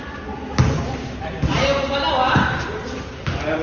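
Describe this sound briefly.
A basketball game: players shouting and calling out on the court. A few sharp knocks.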